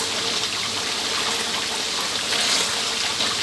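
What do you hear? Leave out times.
Pieces of fermented fish (pla som) deep-frying in hot oil in a steel wok: a steady sizzling hiss with scattered crackling pops.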